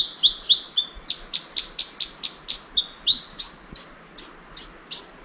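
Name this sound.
robin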